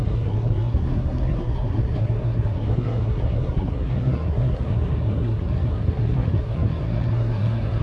A very long double boat is passing by on the Seine River. It's the Dauphin from Lafarge. It's an industrial boat pushing two enormous containers. It's transporting sand and gravels, coming from the nearby quarry.